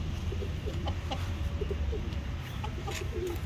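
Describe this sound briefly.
Pigeons cooing, many short calls overlapping, over a steady low rumble.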